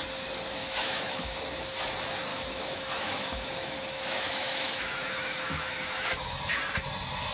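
Numatic Basil NB200 tub vacuum cleaner running at full speed, a steady motor whine over the rush of suction as the floor tool is pushed over carpet. Near the end the air sound wavers and there are a few knocks as the hose and wand are handled. It sounds healthy: 'really nice'.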